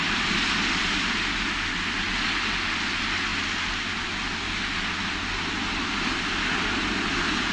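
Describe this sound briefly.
Ocean surf washing over a rocky shore: a steady rushing hiss that swells and eases slowly.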